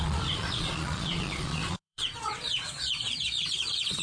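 Adult chickens making short calls for about two seconds, then, after a cut, a box of young chicks peeping: many rapid, high-pitched peeps overlapping continuously as feed is scattered among them.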